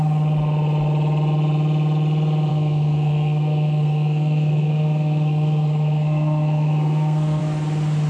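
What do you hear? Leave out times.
Freshly rebuilt Ford 289 small-block V8 running steadily at a raised, held speed on its first run, the fast run used to break in a new flat-tappet camshaft.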